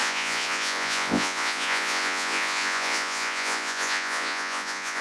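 Audience applauding: dense, steady clapping from many hands, with a single low thump about a second in.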